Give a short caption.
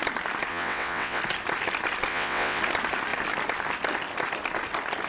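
Audience applauding, a dense mass of clapping that starts up at once and stays steady.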